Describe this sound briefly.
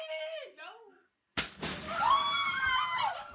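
A large water balloon filled with Orbeez bursts as it is cut.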